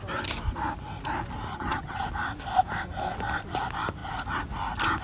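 German Shepherd dog panting, about three breaths a second, with a few faint clicks.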